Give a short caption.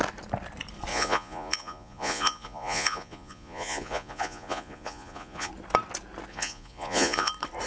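Close-miked eating: slurping leafy greens and broth from a bowl with chopsticks and chewing, heard as many irregular sharp clicks and short wet smacks.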